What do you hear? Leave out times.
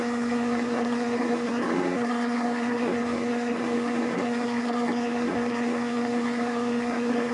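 Milling machine running a carbide-insert face mill at about 720 rpm, taking a face cut across a metal block: a steady machine hum with a constant pitched whine that does not change.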